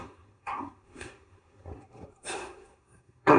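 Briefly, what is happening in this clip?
Irregular knocks, taps and clatters of kitchen work at a counter.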